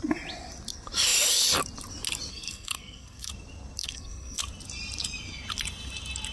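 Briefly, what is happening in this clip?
A man chewing a mouthful of chicken legs.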